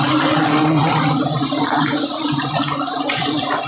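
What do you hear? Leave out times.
Knife cutting into a wild giant honey bee (Apis dorsata) comb.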